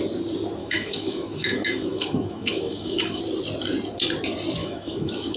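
Metal spoons clinking and scraping against steel plates of rice in scattered short clicks, the sharpest about four seconds in, over a steady low hum.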